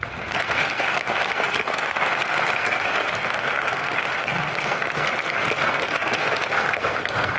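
Audience applauding: many hands clapping, rising quickly just after the start and holding steady.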